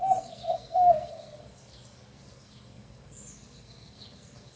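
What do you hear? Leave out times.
A dove cooing in three short phrases of several low notes.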